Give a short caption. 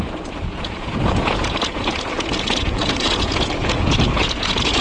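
Mountain bike rolling fast down a loose gravel track: tyres crunching over stones.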